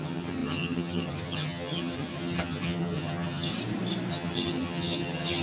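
Baby macaque giving short, high squeaks, several in a row, over a low steady hum.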